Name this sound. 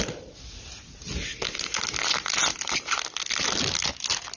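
card pack wrapper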